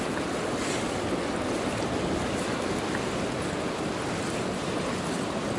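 Ocean surf breaking on the beach, a steady wash of noise, mixed with wind on the microphone.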